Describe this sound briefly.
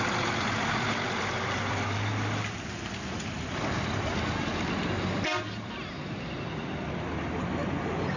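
Heavy diesel trucks, decorated Hino and Mitsubishi Fuso rigs, drive slowly past one after another, engines running with rises and dips as each one passes.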